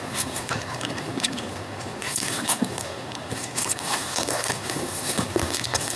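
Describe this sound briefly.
Blue plastic sleeve being torn and peeled off a key by hand: faint crinkling, tearing and small clicks.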